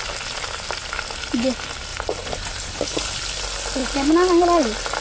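Food sizzling steadily in hot oil in a metal pan, with a few clinks and scrapes of a steel ladle stirring it. A voice calls out briefly near the end.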